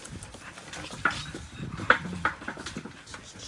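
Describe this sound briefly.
Australian Shepherd puppies panting and scuffling close by, with a string of short clicks and knocks.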